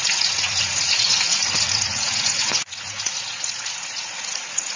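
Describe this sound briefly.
Cabbage vada pieces deep-frying in hot oil in a pan: a steady crackling sizzle.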